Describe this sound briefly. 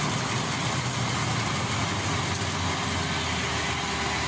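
GreenStar rice combine harvester's engine running steadily under load while cutting and threshing rice.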